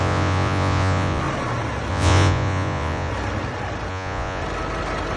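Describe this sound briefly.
Old Caterpillar 621 wheel tractor-scraper's diesel engine running.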